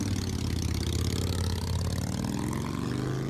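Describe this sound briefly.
Harley-Davidson V-twin motorcycle engine idling steadily.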